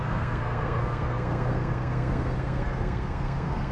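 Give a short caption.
Honda Rebel 500's parallel-twin engine running at a steady cruise with a constant low hum, mixed with wind and road noise from riding.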